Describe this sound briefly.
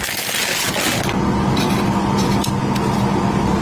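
Gloved hands handling computer hardware and its packaging.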